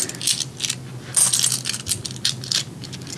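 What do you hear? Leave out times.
Dollar coins clinking faintly against one another as they are handled and sorted by hand, a handful of scattered light clicks.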